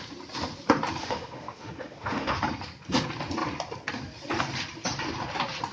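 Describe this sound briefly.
A pen of Sojat goat kids bleating in short, irregular calls, with scattered knocks and scuffs of hooves on a raised slatted wooden floor.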